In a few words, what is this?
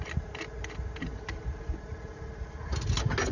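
hum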